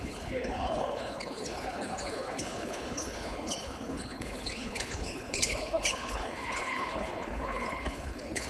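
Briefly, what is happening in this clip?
Badminton doubles rally echoing in a large sports hall: repeated sharp racket strikes on the shuttlecock and thuds of players' footwork on the court. Voices call out here and there in the background.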